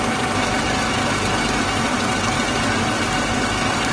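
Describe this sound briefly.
Portable induction hob running under a saucepan of coffee coming to the boil: a steady loud hum and fan rush that starts and cuts off suddenly.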